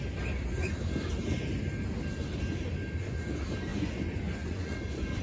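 Loaded coke hopper cars rolling past, a steady loud rumble of steel wheels on rail.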